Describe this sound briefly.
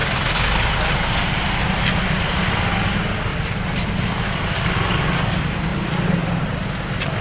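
Slow road traffic running close by.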